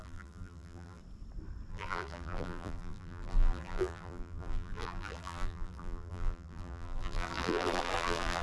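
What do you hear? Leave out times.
A hooked chinook salmon thrashing in shallow water as it is landed at the stream bank.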